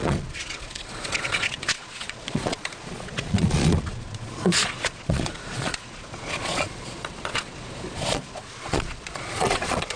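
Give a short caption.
A string of irregular clicks, clunks and rattles of the car's plastic dashboard trim, glove box and controls being handled, with camera handling noise.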